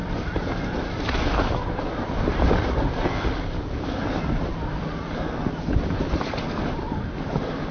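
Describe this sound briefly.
Riding sounds from a Cube mountain bike on a trail: wind buffeting the microphone and tyres rumbling over the ground, with scattered knocks and rattles from the bike.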